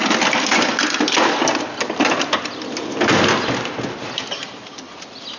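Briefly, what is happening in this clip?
Gloved hands working in a car's engine bay with the engine off: irregular clicks, knocks and plastic rattles as the filter housing, hoses and wiring are unclipped and handled.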